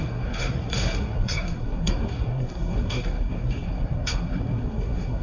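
Steady low hum of a large hall, with several scattered light clinks of china cups and glassware.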